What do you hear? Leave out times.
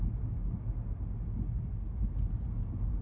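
Steady low rumble of a car, heard from inside the cabin.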